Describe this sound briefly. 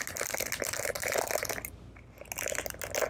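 Stiff-bristled paddle hairbrush scratched and stroked close to the microphone.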